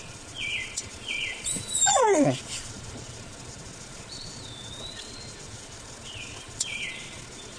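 A dog gives one falling whine about two seconds in, the loudest sound here, over short high chirps that repeat on and off and a steady outdoor background. Two sharp clicks, about a second in and near the end.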